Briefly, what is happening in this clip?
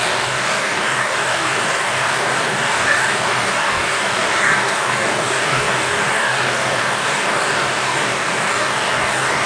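Steady rushing hiss of moving air.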